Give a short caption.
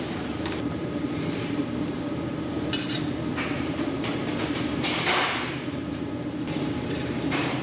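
Scattered sharp knocks on a hard surface over a steady machine hum.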